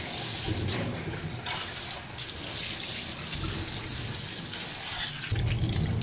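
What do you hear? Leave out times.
Water spraying from a grooming tub's hose as a wet cat is rinsed.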